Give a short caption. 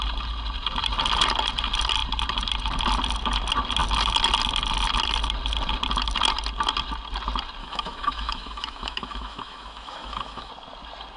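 Mountain bike riding over a rough gravel and grass trail, picked up by a camera on the bike or rider: a continuous rattle of clicks and knocks from the bike and mount over a steady low rumble.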